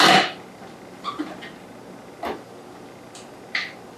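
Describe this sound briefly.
Scattered light taps and clicks of sliced beets being dropped through a plastic canning funnel into a glass mason jar.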